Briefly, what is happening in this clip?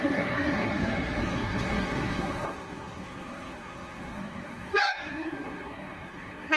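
1938 Stock tube train running on the rails, its motors whining in several tones that slowly rise in pitch.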